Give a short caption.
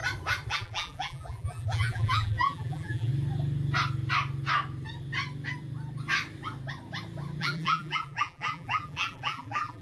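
Puppy licking and smacking at the tip of an oral syringe as it is fed liquid dewormer.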